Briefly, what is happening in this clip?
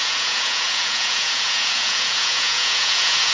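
HO scale model freight trains running on sectional track: a steady hiss of small metal wheels on the rails and the locomotive motors.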